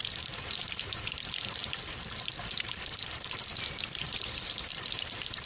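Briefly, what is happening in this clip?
Steady rain: a dense patter of drops, with roof runoff splashing and trickling down a stepped cascade of metal spouts.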